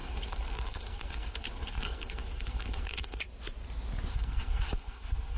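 Irregular clicks, knocks and rustles of fishing gear and clothing being handled close to a body-worn microphone, with one sharp knock about four and a half seconds in. Low wind rumble runs underneath.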